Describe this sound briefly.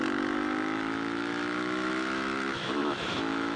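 Motorcycle engine heard from the rider's helmet, revving up and dropping back again and again through gear changes, under steady wind rush over the microphone.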